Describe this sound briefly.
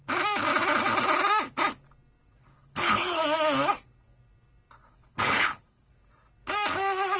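Wendt electric lock pick gun buzzing in short bursts as its pick is driven into the pumpkin to carve it.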